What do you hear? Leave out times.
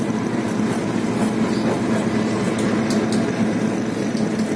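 Boat engine running steadily: a low, even drone that holds its pitch and level throughout, with a few faint ticks over it.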